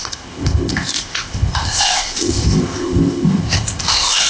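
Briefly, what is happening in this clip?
White origami paper being folded and creased by hand: irregular crinkling, rustling and sharp crackles of the paper, with dull low bumps now and then from the handling.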